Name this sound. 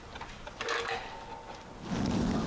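wrench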